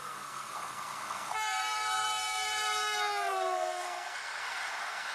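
Newag Griffin EU160 electric locomotive sounding one long horn blast, the Polish railway Rp1 'Baczność' (attention) warning signal, starting about a second in; its pitch drops as the locomotive passes (Doppler effect). Then the steady rush of passenger coaches rolling past.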